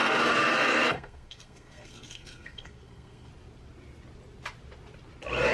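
Black Diamond Professional hair dryer blowing steadily, then switched off abruptly about a second in. A few faint handling rustles and a single sharp click follow, then the dryer is switched back on near the end and rises to full blow.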